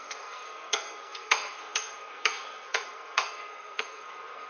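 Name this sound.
frying eggs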